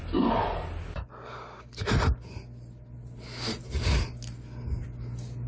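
A person's short gasp or exclamation, followed by a few light knocks and bumps.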